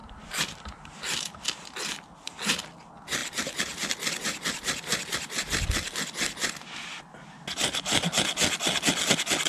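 Ferrocerium fire steel scraped hard with a striker to throw sparks into dry grass tinder: a few separate strokes at first, then fast, repeated scraping from about three and a half seconds in, pausing briefly and coming back louder near the end.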